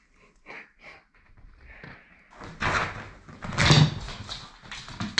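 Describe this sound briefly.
A cat pouncing and scrambling after a cable dragged over a fabric sofa: a run of scuffles, rustles and soft paw thumps.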